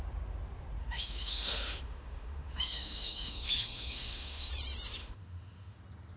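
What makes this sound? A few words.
kitten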